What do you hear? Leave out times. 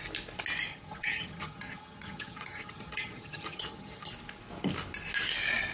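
Metal fork clinking and scraping against a ceramic bowl while scooping up noodles.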